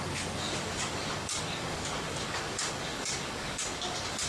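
Keys of a handheld calculator being pressed: about six short, sharp clicks at uneven intervals as a calculation is keyed in.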